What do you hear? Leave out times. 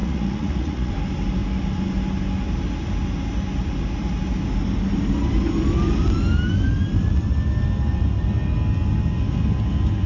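Boeing 737-800's CFM56-7B turbofan engines heard from inside the cabin, spooling up for takeoff.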